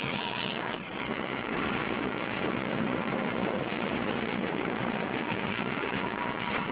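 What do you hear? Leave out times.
Wooden roller coaster train running at speed over a TOGO/RCCA-built wooden track, a loud continuous rattle of wheels and structure heard from the front car.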